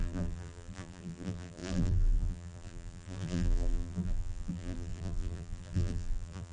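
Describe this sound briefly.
Small waves lapping and slapping against the hull of a drifting boat, in irregular surges, with wind rumbling on the microphone.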